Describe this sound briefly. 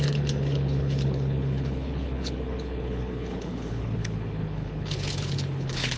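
An off-road vehicle's engine running as it drives over sand dunes, its pitch rising and falling with the throttle.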